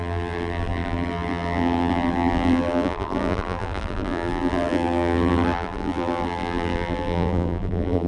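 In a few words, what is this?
dirt bike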